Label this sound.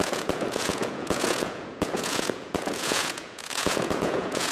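firework battery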